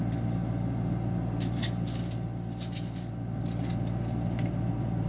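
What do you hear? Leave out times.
Kubota U25 mini excavator's diesel engine running steadily at a constant speed.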